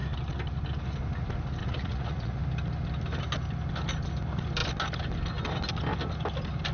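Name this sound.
truck engine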